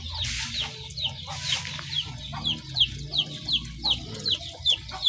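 A bird peeping: a run of short, high, falling notes at about three a second, with a few brief bursts of hiss in the first half.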